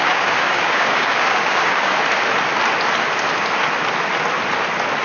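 Town hall audience applauding steadily, easing off slightly near the end.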